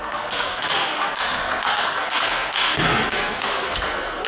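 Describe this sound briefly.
Table tennis rally: the celluloid ball clicking off the paddles and bouncing on the table in quick succession.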